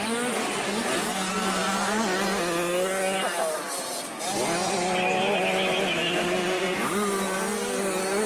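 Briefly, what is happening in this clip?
Several 65cc two-stroke motocross bikes running around a dirt track, their engine notes rising and falling as the riders work the throttle, over a steady low drone.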